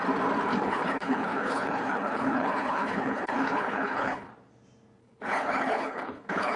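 Omnibot 2000 toy robot's geared electric drive motors running with a grinding mechanical noise as it turns and drives forward: one run of about four seconds, a pause of about a second, then two shorter runs close together.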